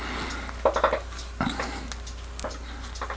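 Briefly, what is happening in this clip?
Scattered faint clicks and taps of a metal pipe cap being handled and screwed hand-tight onto a threaded fitting.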